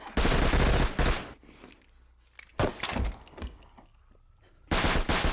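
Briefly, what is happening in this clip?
Several loud volleys of rapid automatic gunfire from a film soundtrack's shootout.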